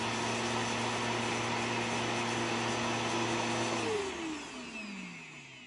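Bissell PowerForce Helix Turbo Pet 3332 upright vacuum running steadily, its motor without a high-pitched shrill. About four seconds in it is switched off and the motor winds down, the pitch falling and the sound fading.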